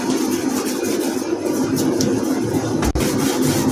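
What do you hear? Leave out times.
Soft handling noises of fingers pinching chhena dough into small pieces and setting them on a steel plate, over a steady low background hum.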